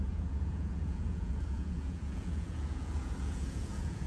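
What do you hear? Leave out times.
Steady low rumble of a car driving through city traffic, engine and tyre noise.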